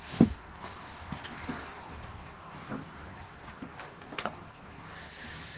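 A single sharp knock about half a second in, then faint clicks and rustles from moving about with a handheld camera, over a steady low background hum.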